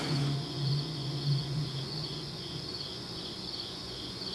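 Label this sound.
cricket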